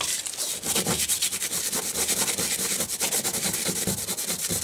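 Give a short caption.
A paintbrush scrubbing solvent into softened underseal on a car's floor pan, in quick, continuous rubbing strokes.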